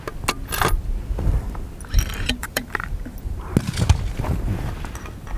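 A handful of sharp metallic clicks and clinks, spread over a few seconds, from a fullbore target rifle's bolt being worked after a shot: the spent case is extracted and the next round loaded. A low wind rumble on the microphone runs underneath.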